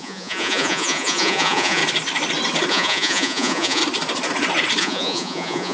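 An engine starts running about half a second in and keeps going steadily with a fast buzzing rhythm, with birds chirping above it.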